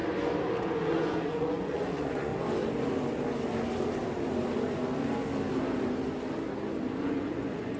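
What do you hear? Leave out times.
Several winged dirt sprint cars' V8 engines running together around the track, their pitch rising and falling as the cars pass and go through the turns.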